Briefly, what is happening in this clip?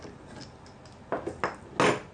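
Angle grinder with an abrasive disc grinding the steel tang of a rusty cleaver.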